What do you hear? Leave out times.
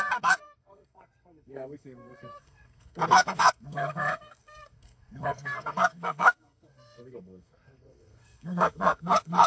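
Canada goose honking.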